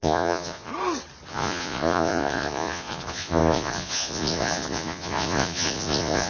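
A dog growling and barking loudly and continuously, starting suddenly just after the start.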